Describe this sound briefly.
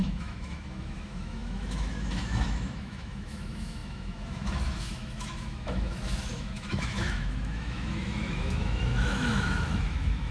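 Wayne automated side-loader garbage truck running while its arm lifts a curbside cart and dumps it, with several loud bangs of the cart and lid.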